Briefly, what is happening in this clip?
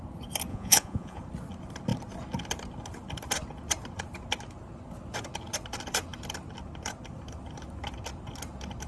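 Scattered light metallic clinks and rattles of a spark plug socket and extension being worked down into a plug well to start a new spark plug by hand.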